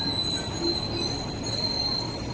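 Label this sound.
train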